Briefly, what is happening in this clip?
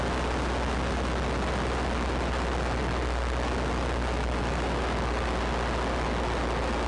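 Paramotor engine and propeller running steadily in flight, with wind rushing over the microphone.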